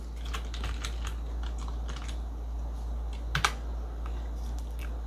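Typing on a computer keyboard: a scattering of light key clicks, with one louder keystroke about three and a half seconds in, over a steady low hum.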